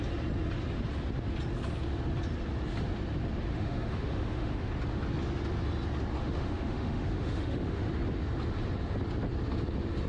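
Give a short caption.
GE D10E-250 diesel-electric locomotive running steadily under way: a continuous engine drone with a steady hum and the wheels running on the rails.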